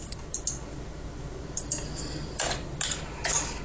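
Light keystrokes on a computer keyboard: a scattering of separate, irregularly spaced key clicks over a faint steady low hum.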